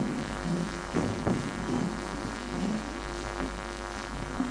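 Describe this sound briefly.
Steady electrical mains hum from the stage sound system, with scattered soft bumps and rustling from the open microphones as people sit down and handle things at the table.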